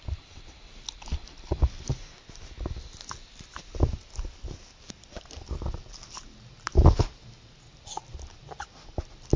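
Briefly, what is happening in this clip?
Fox terrier chewing and gnawing a rubber ball toy up close: irregular soft chomps and clicks.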